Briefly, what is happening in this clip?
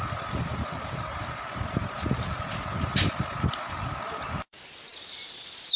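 Soft scraping and thudding of cooked biryani rice being scooped onto a steel plate and worked by hand, irregular and uneven, over a steady high hum.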